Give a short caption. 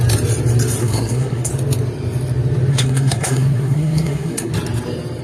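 A motor vehicle's engine swells up and slowly fades away as it passes by. A few light clicks and clinks come through as the guitar neck and its hardware are handled.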